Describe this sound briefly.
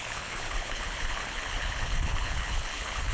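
Pond spray fountain splashing steadily.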